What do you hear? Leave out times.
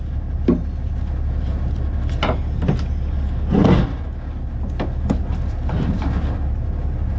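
Steady low rumble of traffic on a highway close by.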